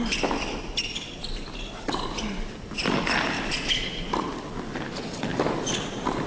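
Tennis rally on an indoor hard court: a string of sharp knocks from racquet strikes and ball bounces, roughly one every half second to a second. Crowd noise swells near the end.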